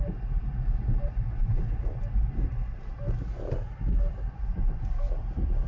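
Low rumble of a car driving, heard from inside the cabin. Faint short beeps come about once a second, the pulses of the RF tracking receiver picking up the tracker's signal.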